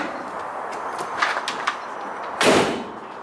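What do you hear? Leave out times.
Knocks and clicks from a car's door and bodywork being handled.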